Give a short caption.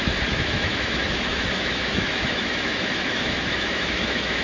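Steady background hum and hiss, with a few small faint clicks scattered through it.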